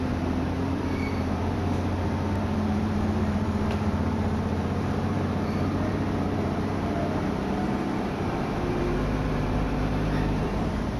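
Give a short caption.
Diesel railcar running along the line, heard from inside the car.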